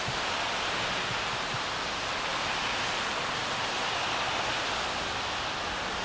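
Steady, even hiss with no distinct sounds in it, cutting off abruptly at the end.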